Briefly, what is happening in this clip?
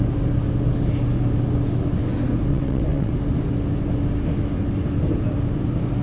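SMRT C751B train standing at a station platform with its onboard equipment running: a steady hum with two steady low-pitched tones, and a couple of faint clicks.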